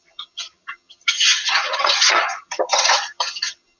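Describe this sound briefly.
Pages of a picture book rustling and crackling as the book is opened and handled, in several short bursts.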